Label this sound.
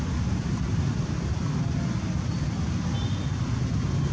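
background noise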